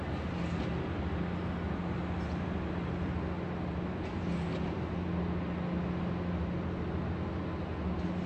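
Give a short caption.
Steady city noise: a continuous traffic rumble with a steady low mechanical hum over it.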